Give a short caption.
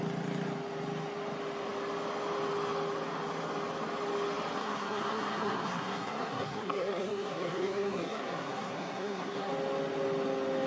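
Diesel engines of excavators working on a construction site, running steadily with held tones that waver a little in pitch.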